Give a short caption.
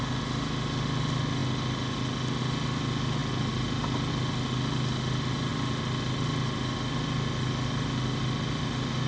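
An engine running steadily at a constant speed, a low unchanging drone.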